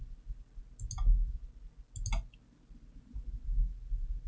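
Two faint computer mouse clicks, a little over a second apart, over a low background hum.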